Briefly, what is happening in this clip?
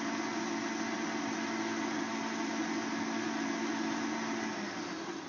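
A few light knocks as fruit goes into a glass blender jug.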